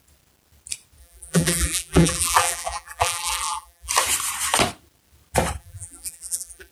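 Packaging being handled during an unboxing: about five short rustling noises, each under a second long, with a few faint clicks between them.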